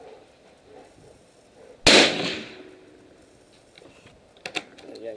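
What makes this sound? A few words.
rifle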